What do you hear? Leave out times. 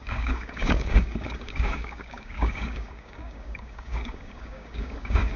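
Werner paddle blades dipping and splashing beside a whitewater kayak, with water slapping the hull under a deck-mounted action camera and a steady low rumble.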